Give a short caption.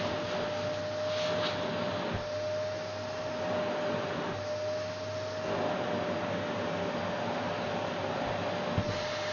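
Vacuum cleaner running steadily with a constant motor whine, the open end of its hose sucking at a pillow and a fleece blanket. The rushing hiss of the air rises and falls as the fabric covers and uncovers the hose end.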